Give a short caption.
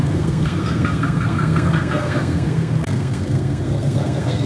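Busy street noise: a steady low rumble of traffic with indistinct voices talking in the background and a few brief clicks.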